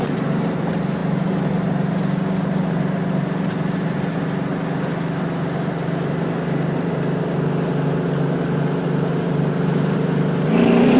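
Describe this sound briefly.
A 1966 Chevelle SS pro street car's engine, heard from inside the cabin, running with a steady drone at highway cruise.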